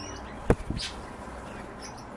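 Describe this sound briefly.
European bee-eater calling with many short, repeated chirps.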